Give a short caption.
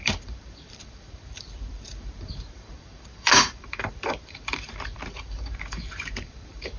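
Slime being handled and mixed: scattered sticky clicks, crackles and squelches, with a few sharper clicks.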